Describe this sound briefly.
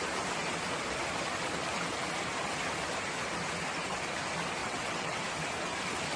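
Clear mountain stream rushing and splashing over rocks: a steady, full water noise.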